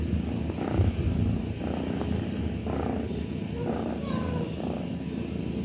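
Domestic cat purring, a low rumble that pulses about once a second.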